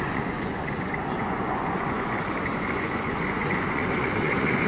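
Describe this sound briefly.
Nissan Patrol Y61 turbo-diesel engine working under load as the four-wheel-drive SUV crawls over a dirt mound.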